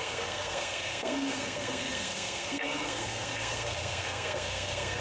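Mutton pieces sizzling in hot oil in a metal pot while a wooden spoon stirs and scrapes them, with two sharp knocks of the spoon against the pot, about a second in and near three seconds. It is the bhunai stage: the boiled meat being browned in oil with its spices.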